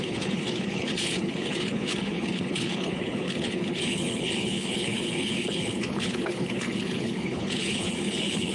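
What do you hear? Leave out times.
Road bicycle rolling at speed on a paved path, recorded by a bike-mounted action camera: steady rolling noise with frequent small clicks and rattles.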